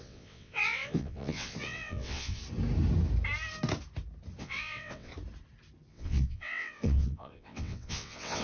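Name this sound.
cat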